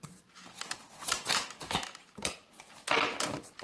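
A deck of tarot cards shuffled by hand: irregular papery rustles and slaps of the cards against each other, the loudest cluster about three seconds in.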